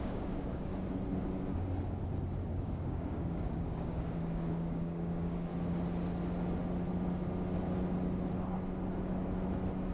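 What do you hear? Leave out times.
Motorcycle engine running at road speed under steady wind rush, as heard from a camera on the bike.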